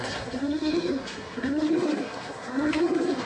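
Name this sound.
pigeon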